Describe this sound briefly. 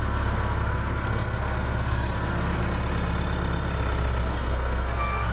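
Backhoe's John Deere 4.5-litre four-cylinder turbo diesel running steadily, with its reverse alarm beeping.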